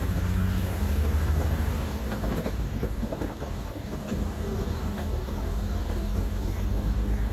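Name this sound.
vehicle engine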